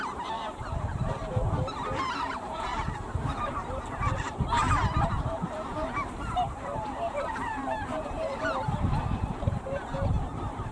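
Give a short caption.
A flock of snow geese calling continuously in a dense, overlapping honking chatter.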